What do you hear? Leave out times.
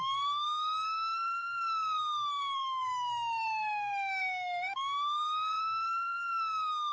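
Police siren in a wail: the pitch rises quickly.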